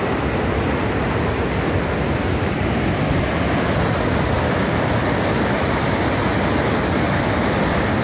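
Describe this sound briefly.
Mountain stream rushing over boulders in small white-water cascades, a steady loud rush.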